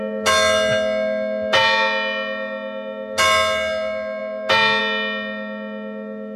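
Church bells struck by the tower clock for the quarter-hour, quarter to twelve. Four strikes in two pairs, the strikes in each pair about a second and a quarter apart, each ringing on and slowly fading over a steady low hum from the bells.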